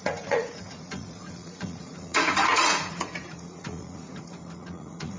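A metal utensil clinks against the kadhai and a steel plate as a fried batata vada is lifted out and set down on paper towel. A few sharp clicks come in the first second, and a louder, noisier handling sound comes about two and a half seconds in.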